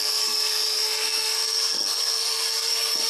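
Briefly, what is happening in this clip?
Electric hand mixer whipping liquid cream in a glass bowl until it stiffens: a steady motor whine with a high note above it, its pitch creeping slightly up, and scattered clicks of the beaters against the glass.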